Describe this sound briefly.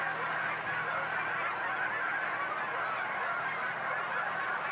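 A large flock of Canada geese honking, many calls overlapping without a break.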